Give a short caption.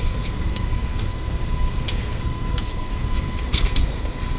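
Sheet-metal clicks and light rattles from galvanized adjustable vent elbows being twisted and pushed together to make an offset, with small snapping clicks as a section pops into place.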